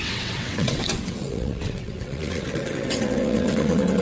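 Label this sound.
motorcycle engine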